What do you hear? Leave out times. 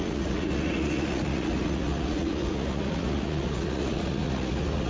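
Steady drone of commercial kitchen equipment and ventilation in a fast-food kitchen, a constant low hum with a faint held tone.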